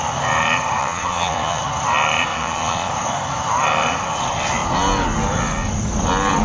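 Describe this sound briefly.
Wildebeest herd ambience.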